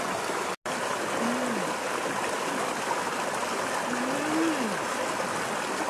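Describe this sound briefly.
Shallow rocky stream rushing and babbling steadily.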